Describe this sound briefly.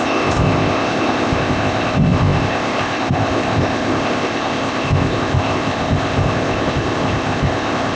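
Steady background hum and hiss of room noise.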